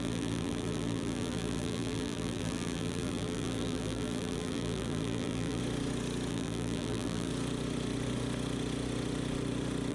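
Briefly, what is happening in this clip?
Craftsman two-stage snow blower's gas engine running steadily under load as the auger chews through deep snow and throws it out of the chute, holding an even pitch throughout.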